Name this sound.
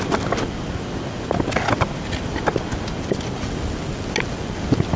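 frying pan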